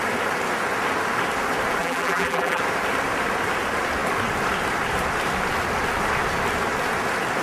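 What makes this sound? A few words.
applause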